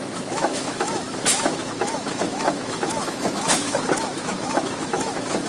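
International Harvester 10-horse Mogul antique gas engine running, with a sharp firing crack twice, about two seconds apart, and a rhythmic rising-and-falling squeak about twice a second between them.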